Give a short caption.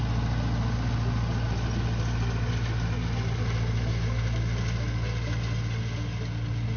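Fendt 108 SA tractor engine running steadily while pulling a rotary hay tedder.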